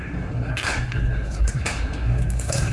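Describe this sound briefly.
Raw freshwater prawn shell crackling and clicking in irregular snaps as fingers grip and pull at it during cleaning, over a faint low hum.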